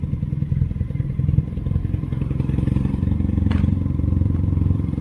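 Motorcycle engines idling at a standstill, including the Honda Hornet 919 that carries the camera. It is a steady low, pulsing idle rumble that grows a little louder about one and a half seconds in.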